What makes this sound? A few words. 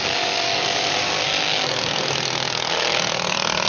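lawn mower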